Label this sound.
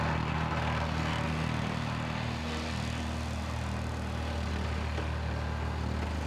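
excavator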